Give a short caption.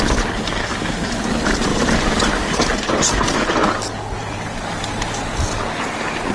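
Mountain bike riding down a rough dirt and rock trail.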